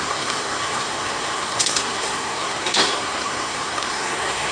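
Chicken pieces deep-frying in hot oil in a wok, a steady sizzling hiss. A few sharp clicks of metal tongs against a wire strainer come as pieces are lifted out, the loudest about three seconds in.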